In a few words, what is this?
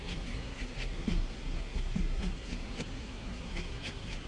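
pen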